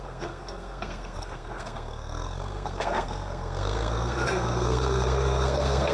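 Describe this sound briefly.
Kubota M6040SU tractor's diesel engine running steadily under load while it drags a tillage implement through the soil.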